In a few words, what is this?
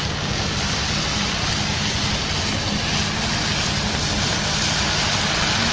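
frying pan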